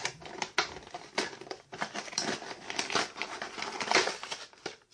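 Stiff clear plastic blister packaging of a toy crackling and crinkling in irregular bursts as it is squeezed and pried open by hand.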